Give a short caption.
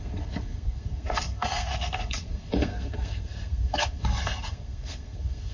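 Hands handling floured balls of bread dough and setting them into a metal baking pan: scattered soft taps and rubbing.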